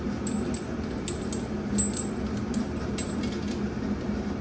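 Light, irregular metallic clicks and clinks as a bidet water-supply splitter fitting is turned by hand onto the toilet's supply connection, over a steady low hum.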